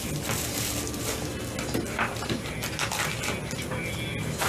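Trading cards and clear plastic card holders handled by gloved hands on a table mat: quiet rustling with a few light clicks and taps, the loudest near the end.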